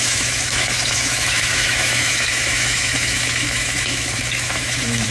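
Prime rib steak sizzling steadily as it sears in foaming butter in a frying pan. A spoon basting it with the butter makes a few light clicks against the pan.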